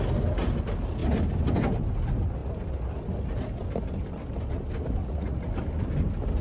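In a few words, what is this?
vehicle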